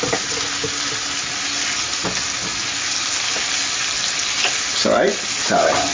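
Sliced kielbasa and onions sizzling steadily in a frying pan, with a few light clicks. A couple of short, louder sounds break in near the end.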